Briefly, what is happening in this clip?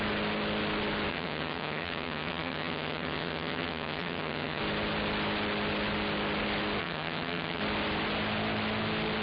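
A Piper J3 Cub RC model plane's motor and propeller running steadily in flight, picked up by a camera on the plane, over a loud, continuous rush of wind. The pitch shifts slightly a couple of times as the throttle changes.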